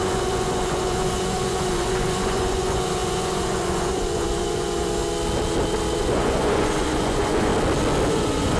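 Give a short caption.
Multirotor drone's electric motors and propellers whining steadily, recorded close up by the onboard camera.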